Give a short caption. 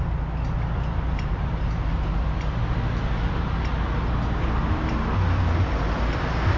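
Road traffic heard from a car waiting at a red light.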